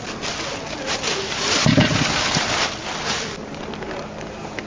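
Chicken frying in a cast-iron gamasot cauldron of hot oil: a surge of loud sizzling that swells about half a second in, peaks with a knock about two seconds in, and dies down after about three seconds.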